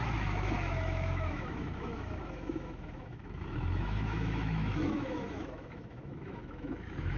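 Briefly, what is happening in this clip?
Diesel engines of a JCB 3DX backhoe loader and a Mahindra Yuvo 415 DI tractor running, the tractor's engine revving up several times as it hauls a trolley heaped with soil.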